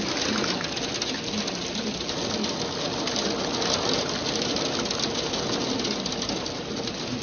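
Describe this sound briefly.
Heavy rain falling steadily, a continuous hiss.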